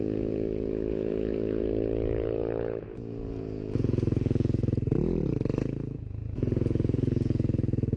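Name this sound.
motorcycle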